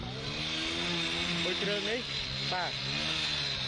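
A motor vehicle engine running close by on the road, its hum rising and then falling gently in pitch as it goes past, with voices talking over it.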